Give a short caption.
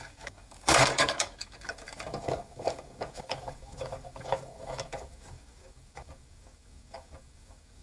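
Handling noise as a circuit board is fitted back into a MiniDisc deck's open metal chassis and its cables reconnected: scattered clicks, knocks and rustles.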